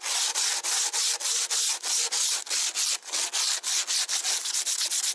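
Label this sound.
sandpaper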